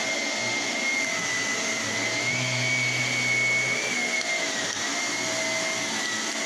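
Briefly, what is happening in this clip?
Upright vacuum cleaner running steadily while vacuuming carpet, its motor whine wavering slightly in pitch.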